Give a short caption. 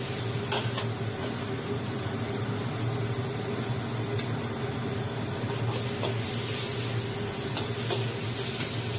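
Noodles and prawns stir-frying in a hot wok: a steady sizzle, with the repeated scrape and click of the spatula against the wok over a constant low hum.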